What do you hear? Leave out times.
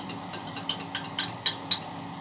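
A cooking utensil tapping and scraping against a small frying pan as an egg is turned in it: scattered light clicks.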